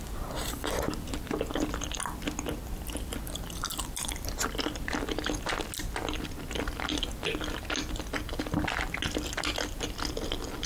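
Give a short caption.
Close-miked chewing of spicy tteokbokki rice cakes: a steady, irregular run of small mouth clicks and smacks.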